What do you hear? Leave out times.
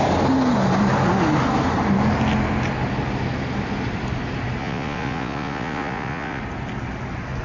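A vehicle driving along a wet road.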